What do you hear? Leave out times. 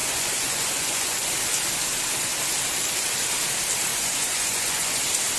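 Torrential rain pouring down, an even, unbroken hiss.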